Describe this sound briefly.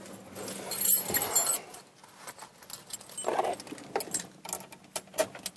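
Keys jingling and clicking in a hand, with scattered sharp clicks and light rattles throughout.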